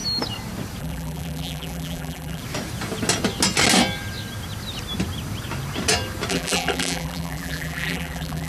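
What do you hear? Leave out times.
Pigs working the hinged metal lid of an automatic hog feeder, which knocks and clanks sharply a few times as they nose it up and let it drop.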